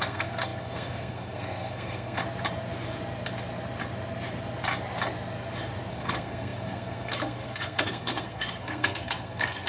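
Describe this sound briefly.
Small metal clicks, clinks and scraping as a tool is turned by hand in the spark plug hole of a chainsaw cylinder.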